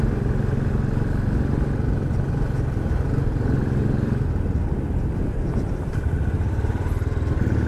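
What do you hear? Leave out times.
Motorcycle engine running while being ridden, heard from the rider's seat, its pitch rising and falling slightly with the throttle.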